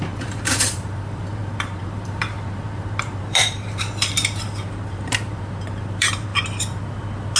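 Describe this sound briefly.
Kitchen clatter of utensils scraping and knocking against a stainless steel mixing bowl and a metal baking tray: scattered sharp knocks and scrapes, over a steady low hum.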